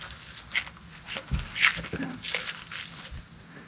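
Bicycle rolling slowly off grass onto a paved road: faint, irregular soft clicks and rustles from the bike and its tyres.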